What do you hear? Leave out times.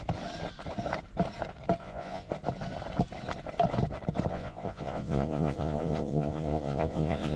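Livestock hooves clattering and shuffling over the ground.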